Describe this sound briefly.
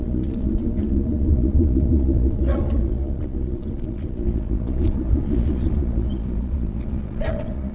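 Steady low rumble of motor vehicle traffic, with a few faint clicks scattered through it.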